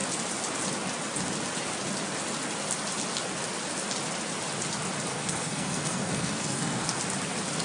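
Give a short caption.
Heavy rain on the windshield of a moving car, heard from inside the cabin: a steady hiss of rain and wet road, with scattered raindrop taps in the later part.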